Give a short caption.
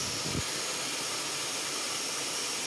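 Waterfall: a steady, even rush of falling water, heard as a constant hiss.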